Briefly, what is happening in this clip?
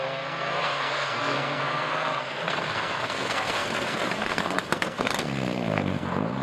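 Rally car engines at high revs on a gravel stage.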